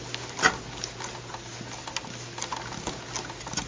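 Small clicks and ticks of wires being handled and twisted together over a metal burner junction box: a sharp click right at the start, another just over half a second in, then lighter scattered ticks. A faint low steady hum runs underneath.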